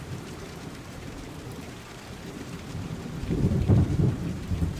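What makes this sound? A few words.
rain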